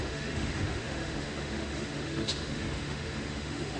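Steady hum and rush of large air coolers running in an indoor gym, with a faint short squeak about two and a half seconds in.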